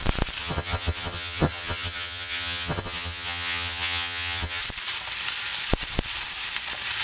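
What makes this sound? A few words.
frying food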